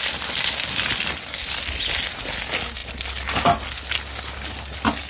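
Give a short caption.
A wheelbarrow loaded with hollow concrete blocks is pushed over a muddy dirt path, with the scuffing of footsteps.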